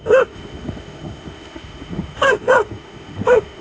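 Dog barking: five short, sharp barks, two in quick succession at the start, two more about two and a half seconds in, and one more a second later.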